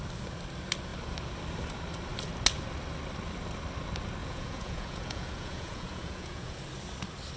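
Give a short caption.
Wood fire burning in a mesh-fronted chimenea, crackling with scattered small pops and two sharper cracks.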